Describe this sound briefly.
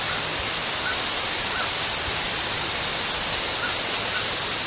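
Steady, high-pitched insect chorus, unbroken and even in level.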